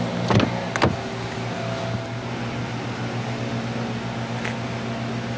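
Front passenger door of a Mercedes-Benz S63 AMG being opened: two sharp clicks about half a second apart as the handle is pulled and the latch releases, over a steady low hum.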